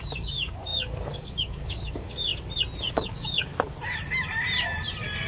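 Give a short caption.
Chickens calling.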